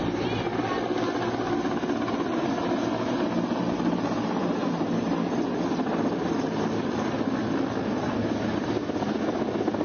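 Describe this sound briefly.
Mexican Navy helicopter's rotor and engine running loudly and steadily at close range.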